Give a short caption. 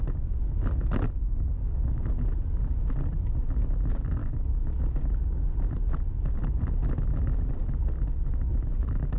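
A car driving on a paved road, heard from inside the cabin: a steady low rumble of road and engine noise, broken by scattered short knocks and rattles.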